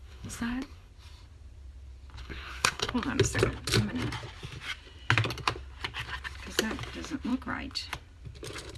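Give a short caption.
A quick run of clicks and clatter from craft materials being handled on a cutting mat: a clip-held fabric journal cover picked up and moved, and a metal hole punch. A few muttered words are mixed in.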